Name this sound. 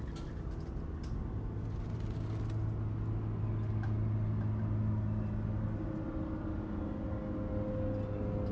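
engine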